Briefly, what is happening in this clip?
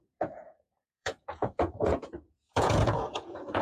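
Knocks, thunks and rustling from hair dryers being handled on a tabletop.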